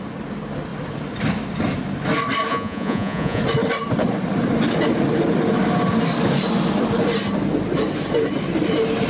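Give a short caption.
A passenger train running into a station with a steady rumble and hum. After a dip, a train's coaches pass close by, their wheels clicking over rail joints in quick clusters.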